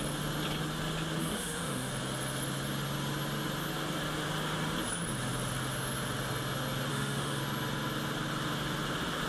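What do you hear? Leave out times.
Race truck's diesel engine heard from inside the cab under hard acceleration, with a high whine that climbs with the revs.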